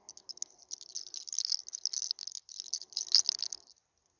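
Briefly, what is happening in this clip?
Fingers rubbing, rolling and tugging small locks of hair close to the microphone: a dry, high-pitched crackling rustle in several bursts with short pauses between pulls.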